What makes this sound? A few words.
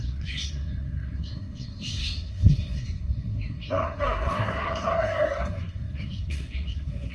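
dove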